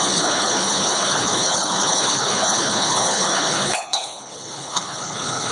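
LPG cylinder-top gas burner hissing steadily under a tawa as a roti cooks, with a sharp click about four seconds in, after which the hiss drops and slowly builds again.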